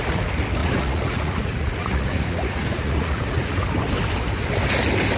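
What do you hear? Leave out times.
Steady rush of a fast-flowing river with wind rumbling on the microphone.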